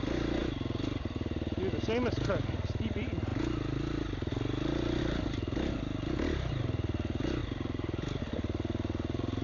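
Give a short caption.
Husqvarna dirt bike engine running under load on a rough trail.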